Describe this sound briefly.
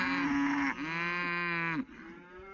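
Cattle mooing.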